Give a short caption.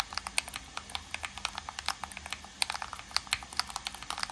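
Fast, continuous typing on a split mechanical keyboard, a rapid patter of keystrokes at about 80 words a minute.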